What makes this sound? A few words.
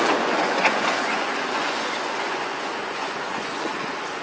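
vehicle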